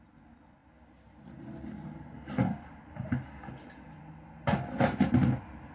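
A series of sharp knocks and bumps over a low rumble, with several in quick succession a little past halfway.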